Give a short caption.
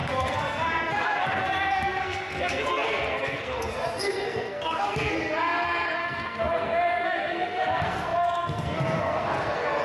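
Futsal ball being kicked and bouncing on a wooden sports-hall court amid shouting voices.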